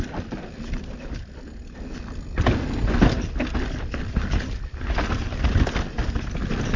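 Giant Reign mountain bike riding down a rough, rocky dirt trail: a steady low rumble from the tyres with frequent clicks, knocks and rattles from the bike as it hits rocks. It gets louder and busier about two seconds in.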